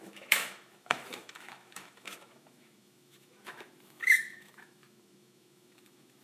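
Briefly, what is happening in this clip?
Moulded orchid petal veiners being handled and set down on a mat: irregular knocks, taps and rubbing sounds.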